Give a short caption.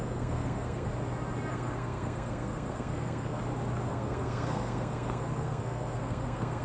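Steady low hum with an even hiss over it and a faint high whine, unchanging throughout, with no ball strikes.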